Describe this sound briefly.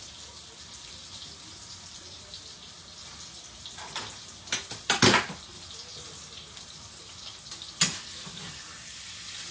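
Chicken pieces frying in oil and sauce in a stainless steel pan.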